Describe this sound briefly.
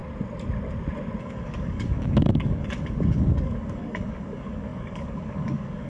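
Underwater sound in a pool, picked up by a submerged camera: a steady low rumble with scattered sharp clicks and knocks.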